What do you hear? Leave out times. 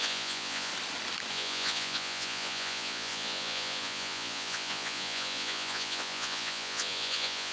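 Steady rain falling: an even hiss with scattered sharp ticks of single drops landing close by at irregular moments.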